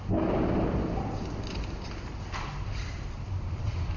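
A single dull thump close to the microphone about a third of a second in, fading over about a second, followed by a few faint small clicks and knocks, the sounds of handling things at the lectern.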